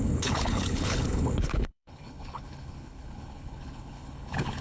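A rushing noise that cuts off abruptly about two seconds in. Then a quieter steady low hum, with a short splash of water a little after four seconds as a hand reaches into a bass boat's livewell.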